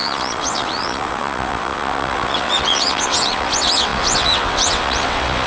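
Small birds chirping in quick, arching notes, a short bout at the start and a longer run from about two and a half seconds in, over a steady low rumble that grows slightly louder as a freight train hauled by an EF510 electric locomotive approaches from far off.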